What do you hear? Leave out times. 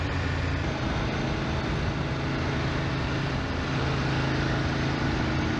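BMW GS motorcycle being ridden, its engine running steadily under a constant hiss of road and rushing-air noise.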